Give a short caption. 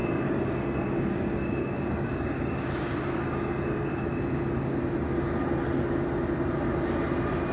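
Several BNSF diesel locomotives hauling a double-stack container train, engines running under power with a steady drone that grows louder as they approach. Higher tones come and go over the engine sound.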